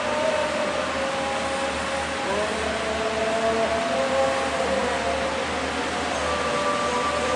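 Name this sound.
drone tones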